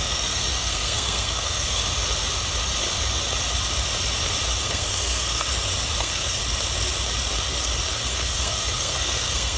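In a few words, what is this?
immersion heater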